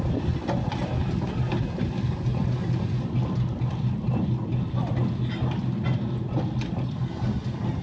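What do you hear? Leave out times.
Clayton and Shuttleworth steam traction engine running along the road, its exhaust chuffing in a quick even beat over a steady low hum.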